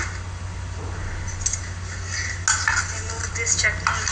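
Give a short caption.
Steel spoon scraping and clinking inside a stainless-steel mixer-grinder jar as thick ground coconut chutney is scooped out into a steel bowl, in irregular scrapes and taps.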